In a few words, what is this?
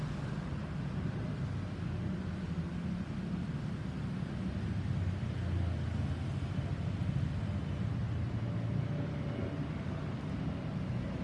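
siren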